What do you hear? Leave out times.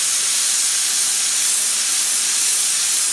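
Gas heating torch flame hissing steadily as it plays on a steel plate held in a vise, heating it to red heat.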